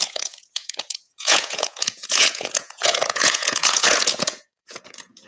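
Wrapper of a 2021 Panini Prizm Football cello pack crinkling and tearing as it is ripped open by hand: a run of crackly rustles, loudest from about one and a half to four and a half seconds in, thinning to a few light rustles near the end.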